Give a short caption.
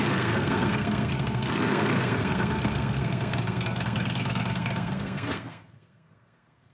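2015 Harley-Davidson Street Glide's Twin Cam 103 V-twin running through a Bassani 2x2 header with the catalytic converter removed and S&S slip-on mufflers.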